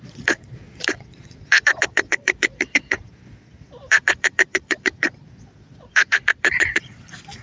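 Grey francolin calling. It gives three single harsh notes, then three fast runs of repeated harsh notes at about seven a second, each run lasting a second or so.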